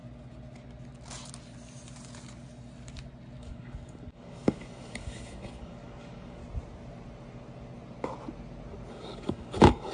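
Hands handling an Apple laptop box and its white power adapter: light scraping and a few knocks of plastic and paperboard, the sharpest one about nine and a half seconds in as the adapter is lifted from its moulded tray. Under it runs a steady low hum.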